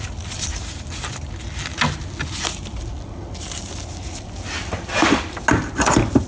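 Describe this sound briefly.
Scattered sharp clicks and knocks of hands and tools handling plastic parts in an engine bay, over a low steady hum.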